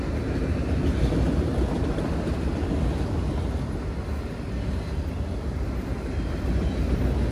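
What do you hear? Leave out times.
Autorack freight cars rolling past on the rails: a steady, continuous rumble of wheels on track, swelling slightly and easing off as the cars go by.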